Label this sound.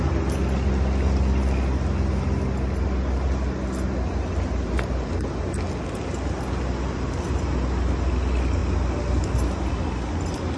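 urban ambience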